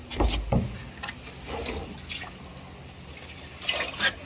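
Two dull footstep thuds on wooden dock boards within the first second, then near quiet with a few faint ticks near the end.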